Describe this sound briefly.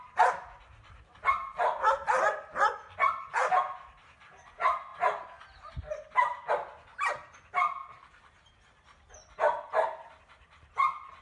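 Dogs barking during rough play.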